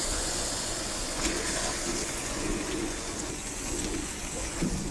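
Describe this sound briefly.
Fat and onions sizzling steadily on a hot ceramic-coated gas griddle plate, with a few light spatula scrapes and taps.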